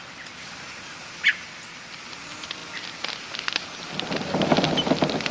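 Bonfire of garden prunings crackling as it catches, the crackle building up from about halfway through. A single short bird chirp about one and a half seconds in.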